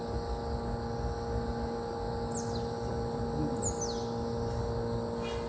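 A steady low hum, with two short, high chirps that fall in pitch a little over a second apart.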